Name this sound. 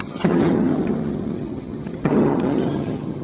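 shotgun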